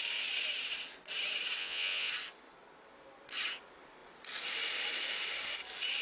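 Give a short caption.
Small electric gear motors of a model railway barrier and track-switching rig running in short stop-start bursts as they swing the barrier arms.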